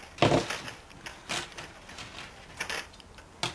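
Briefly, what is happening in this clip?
Wire being bent and tied by hand and with pliers: scattered clicks, ticks and scrapes of metal wire.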